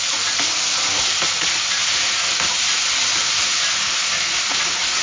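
Prawns sizzling steadily as they shallow-fry in hot mustard oil in a non-stick kadai, with a few clicks and scrapes of a spatula stirring them, the sharpest about one and two seconds in.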